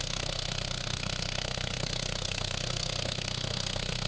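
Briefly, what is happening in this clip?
Hawker Cygnet light biplane's piston engine running steadily on the ground, its propeller turning, at an even speed throughout.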